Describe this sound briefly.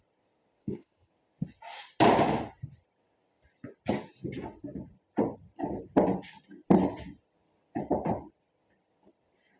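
Plastic headlight assembly being handled and pushed into place in a pickup's front end: irregular knocks and clatters of plastic against the headlight opening.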